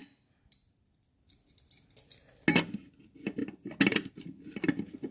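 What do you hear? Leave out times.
Small metal parts clinking and clattering as they are handled.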